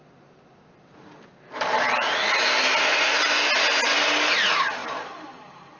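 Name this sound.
miter saw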